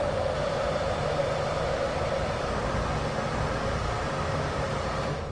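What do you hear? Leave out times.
Hand-held hair dryer running steadily, blowing hot air onto ice cubes in a glass beaker to melt them.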